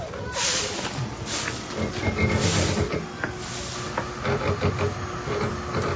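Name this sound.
sprayer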